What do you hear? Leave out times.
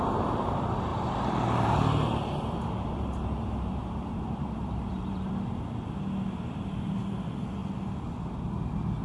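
Street traffic.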